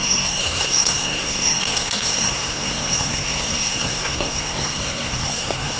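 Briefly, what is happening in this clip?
Steady high-pitched droning of forest insects.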